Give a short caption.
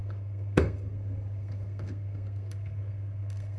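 Small sharp clicks and taps of a precision screwdriver working tiny screws out of a laptop motherboard, about four of them.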